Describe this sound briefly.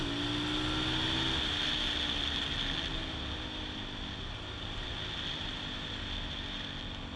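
Kawasaki KLX 125's single-cylinder four-stroke engine under way.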